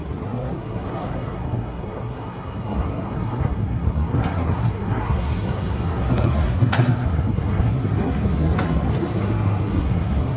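Mack LR McNeilus garbage truck's diesel engine running and revving up for several seconds, with a handful of sharp metal clanks and bangs from collecting a curbside cart.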